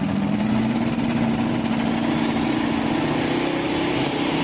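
Pulling tractor's engine running loud and steady, its pitch rising slowly as the revs build.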